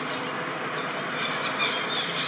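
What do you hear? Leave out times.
Steady outdoor ambience, an even hiss.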